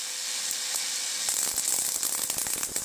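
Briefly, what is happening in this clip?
High-voltage arc from a 555-timer-driven flyback transformer, drawn through the air between two wire electrodes: a continuous crackling hiss, with a faint steady whine underneath.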